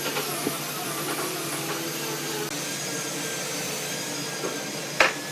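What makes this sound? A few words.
woodworking handling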